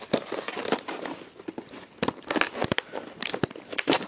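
Stiff plastic calculator packaging being bent and pried open by hand, crackling and crinkling in irregular snaps and clicks, thickest in the second half.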